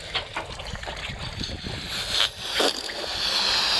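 Breath blowing up a small latex balloon in long puffs, a steady hiss from about halfway through, over water lapping at a boat's hull and wind on the microphone, with a few light knocks.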